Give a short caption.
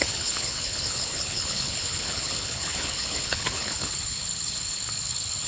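Insects chirping in a steady high-pitched chorus: a continuous whine with a pulsing trill that comes and goes in repeated runs, plus a few faint sharp clicks.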